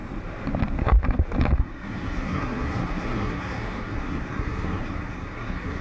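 Snowboard sliding and carving over groomed snow, a steady scraping hiss with wind rushing over the camera's microphone. A few sharp knocks come between about a half and one and a half seconds in.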